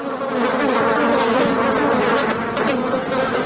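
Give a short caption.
Flies buzzing.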